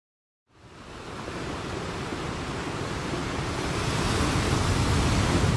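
Silence for about a second, then the steady wash of a sea ambience fades in and slowly grows louder.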